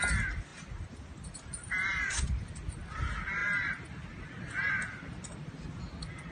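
Crows cawing: five short calls about a second and a half apart, the last one fainter.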